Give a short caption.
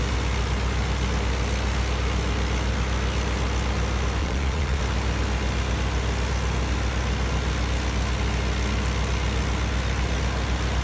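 New Holland Dabung 85 tractor's 85 hp four-cylinder diesel engine running steadily under load, driving a wheat-straw chopper through the PTO shaft, with the chopper's running noise over the engine hum.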